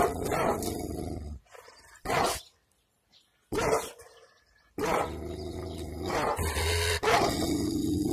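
Kangal shepherd dog barking in bouts: one burst at the start, two short barks in the middle, and a longer run of barking from about halfway in.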